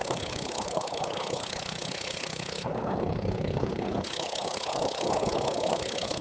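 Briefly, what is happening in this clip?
Mini trike's small engine running while riding.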